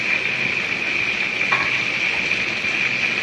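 Sliced onions frying in hot oil, a steady sizzle that cuts off abruptly at the end.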